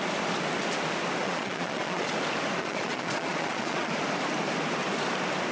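Steady rush of a shallow river running over rapids and riffles.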